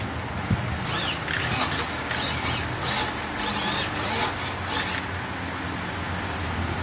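Small servo motors in a home-built robot's pan-and-tilt neck whining as they move its tablet head: a string of short, high-pitched squeaky whines from about one to five seconds in.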